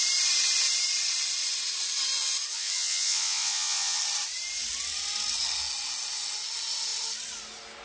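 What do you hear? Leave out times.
Angle grinder with a thin cut-off disc cutting through steel flat bar.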